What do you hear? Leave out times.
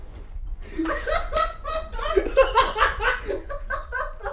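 Two men laughing hard in fits of belly laughter, in three waves.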